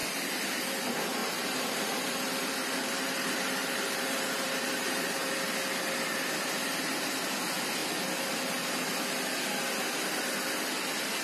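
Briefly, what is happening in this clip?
Ferraro felt-type open width compactor running: a steady, even whir and hiss with faint constant hums underneath.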